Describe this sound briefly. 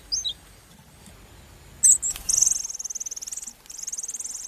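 Orange-headed thrush calling: repeated bursts of short, very high, rapid chirps and sweeping whistles.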